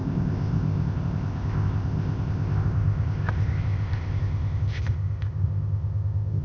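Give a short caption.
Kia Forte GT's turbocharged 1.6-litre four-cylinder, breathing through an aFe Takeda Stage 2 cold air intake and MBRP axle-back exhaust, drones steadily at cruise.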